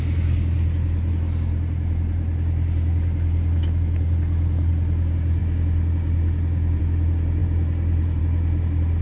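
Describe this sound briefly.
Idling engine's steady low drone, heard from inside a truck cab.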